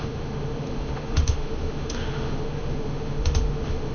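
Two computer mouse clicks about two seconds apart, each a quick double tick, over a faint steady hum.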